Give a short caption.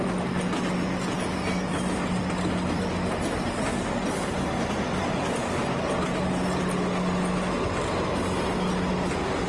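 GO Transit bilevel passenger coaches rolling past at low speed over the station tracks.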